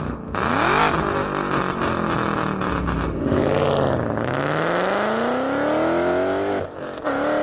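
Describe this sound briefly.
2015 Ford Mustang GT's 5.0 V8 breathing through Borla long tube headers and a 3-inch Borla S-Type or ATAK exhaust, accelerating and revving hard. The pitch climbs and falls repeatedly through the gears.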